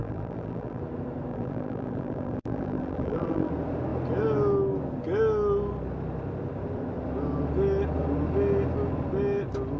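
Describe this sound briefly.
Engine and road noise inside a moving car's cabin, with indistinct voices in the background.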